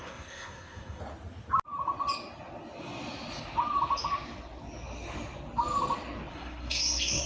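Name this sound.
zebra dove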